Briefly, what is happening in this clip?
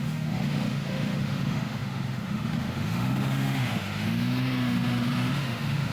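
ATV engines revving in deep mud.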